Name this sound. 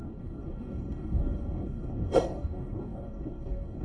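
bell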